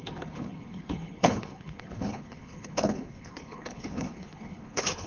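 Inline skate wheels rolling on concrete ramps, with three sharp clacks of skates hitting the surface about a second and a half, three and five seconds in. Faint voices in the background.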